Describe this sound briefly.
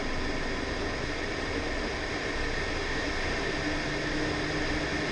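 Honda Civic MB6 with the 1.8 VTi B18C4 engine driven at track speed, heard from a camera mounted on the outside of the car: a steady rush of wind and road noise with the engine note faint underneath.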